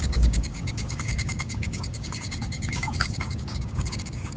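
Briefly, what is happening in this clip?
A metal-toothed deshedding comb scratching through a short-haired Chihuahua's coat, pulling out loose shedding undercoat in faint, irregular strokes, with a few sharper clicks.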